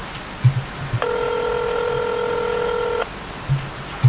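Mobile phone ringback tone heard from the handset while an outgoing call rings: one steady low beep lasting about two seconds, starting about a second in. A few soft knocks from the phone being handled come before and after it.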